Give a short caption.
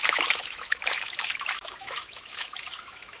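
Wet squelching and sloshing as raw pork intestines are kneaded, squeezed and rinsed by hand in a metal basin.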